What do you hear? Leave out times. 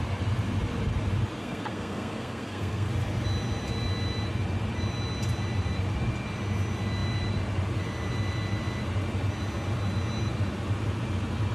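Boar meat and asparagus sizzling in a hot wok over a steady low hum.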